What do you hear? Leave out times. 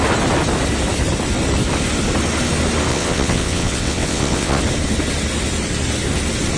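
Quad bike (ATV) engines running steadily under way, a continuous drone mixed with road noise.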